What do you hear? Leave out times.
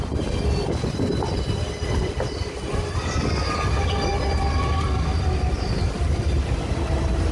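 Open-sided sightseeing cart running along: a steady low rumble and rattle of the ride.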